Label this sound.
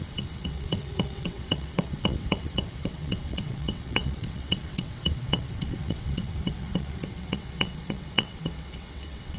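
clay crushing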